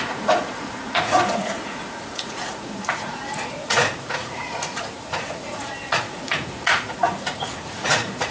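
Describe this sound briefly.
Wooden spoon stirring chicken pieces in sauce in a skillet, knocking and scraping against the pan in irregular sharp clicks.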